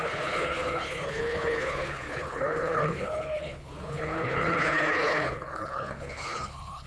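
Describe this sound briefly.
A flock of ewes and lambs bleating over one another, call after call with hardly a break.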